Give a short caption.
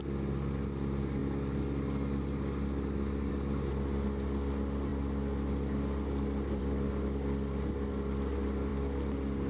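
A boat's motor running steadily, heard from on board as a low drone.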